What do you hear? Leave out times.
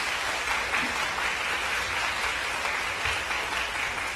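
Audience applauding in a concert hall.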